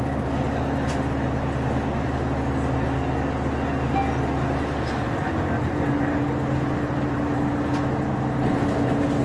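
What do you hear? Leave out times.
City bus engine and drivetrain droning steadily, heard inside the passenger cabin.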